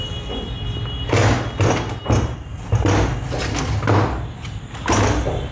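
Cast-iron sewing machine head knocking and thudding against the worktable as it is handled and turned upright, about six knocks at uneven intervals.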